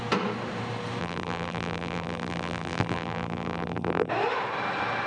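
American Tool Works heavy-duty engine lathe running: a steady hum of the 15 hp drive with two sharp metal clunks from the headstock levers, then the spindle spins up, a rising whine about three and a half seconds in that settles into a steady, higher geared running sound.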